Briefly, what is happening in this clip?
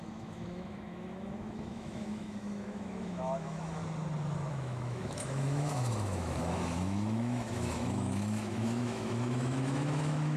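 Autograss racing cars, a special buggy and a saloon, running hard on a dirt oval. Their engines grow louder as they come closer, and the engine pitch drops and climbs several times as they take the bend.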